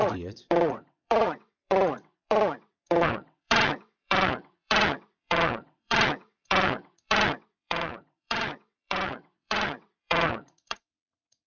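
A short chopped snippet of a spoken 'I better get going' voice sample, retriggered by the Hammerhead Rhythm Station drum-machine app on every beat, about one and a half stabs a second, each cut off abruptly. The stabs stop briefly near the end, then start again.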